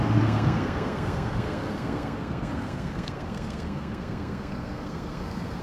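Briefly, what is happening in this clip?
Road traffic noise.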